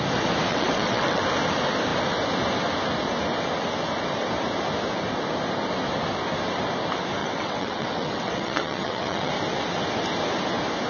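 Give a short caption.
Ocean surf washing on the shore: a continuous rushing wash that swells a little louder now and then.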